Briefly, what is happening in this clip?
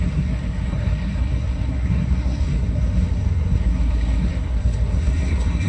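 Diesel locomotive hauling a passenger train as it approaches, a steady low rumble throughout.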